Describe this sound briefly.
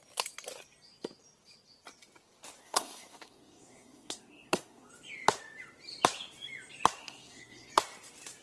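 Hatchet splitting kindling on a wooden chopping stump.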